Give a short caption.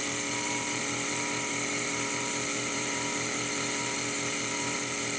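Sherline mini milling machine running steadily, its 3/8 in end mill cutting 6061 aluminium, with a constant motor whine and a faint regular pulse.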